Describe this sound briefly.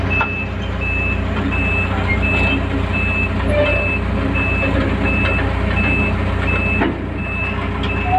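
Grove GMK5130 mobile crane heard from the operator's cab while its boom telescopes out.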